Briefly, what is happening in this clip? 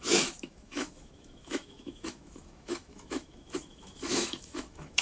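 Close-up eating sounds of a man eating rice, chicken curry and raw vegetables by hand: many short wet mouth smacks and chews, with a few longer crunchy chewing spells.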